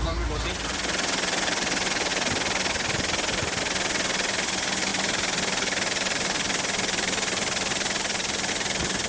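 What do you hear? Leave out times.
Helicopter running steadily.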